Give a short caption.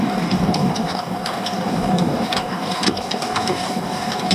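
Water lapping against the hull of a small open boat under a steady hum, with scattered clicks and knocks as a spinning reel is wound in on a hooked fish.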